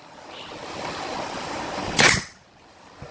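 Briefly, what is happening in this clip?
Pine boards of a speaker box knocking sharply against each other and onto a wooden workbench as the panels are fitted together and set down.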